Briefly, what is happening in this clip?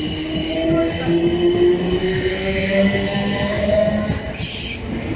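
South Western Railway electric multiple unit pulling out of the platform, its motors whining in tones that slowly rise in pitch as it gathers speed.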